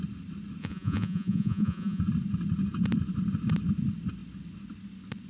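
Peregrine falcon flapping its wings hard in a nest box, the wingbeats buffeting the microphone as irregular low thumps, loudest in the middle, with a few sharp clicks. A steady low hum runs underneath.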